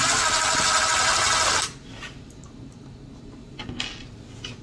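Craftsman cordless drill running for about two seconds with a socket on an RC truck's wheel nut, spinning the nut off, then stopping abruptly. A faint click follows about four seconds in.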